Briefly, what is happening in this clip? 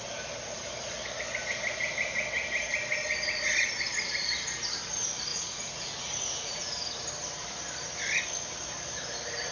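A nature ambience of insects trilling steadily and high.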